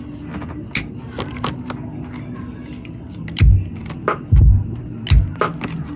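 Sharp clicks and soft knocks from handling packing materials on a desk: a few scattered clicks about a second in, then from about halfway a quicker run of clicks, each with a low thud, about two a second.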